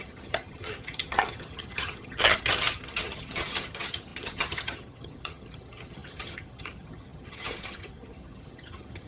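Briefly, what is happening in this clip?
Crunchy Takis rolled tortilla chips being chewed close to the microphone.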